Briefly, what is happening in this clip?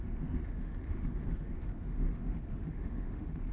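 Steady low wind rumble on the microphone of a camera riding on a road bike, mixed with the hiss of bicycle tyres rolling on a rough road surface.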